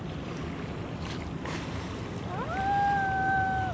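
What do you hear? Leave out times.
A southern right whale surfacing close by.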